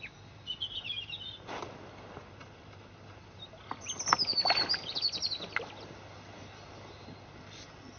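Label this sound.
bird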